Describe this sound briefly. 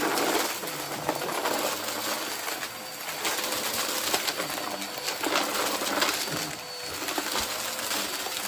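Vacuum cleaner running steadily with a faint motor hum, and small debris rattling and clicking through it.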